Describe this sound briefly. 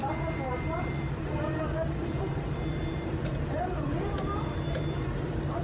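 Indistinct voices talking in the background over a steady low machine hum.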